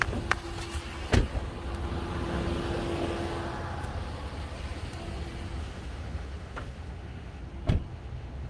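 Ram pickup truck driving slowly: a steady low engine and tyre rumble, with a faint steady hum and two sharp knocks, one about a second in and one near the end.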